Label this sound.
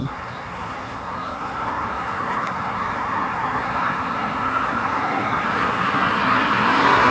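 vehicle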